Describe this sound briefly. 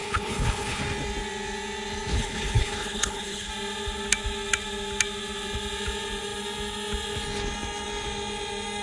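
DJI Spark quadcopter's motors and propellers whining steadily in flight, a buzzing hum with a slightly wavering pitch, with a few faint clicks.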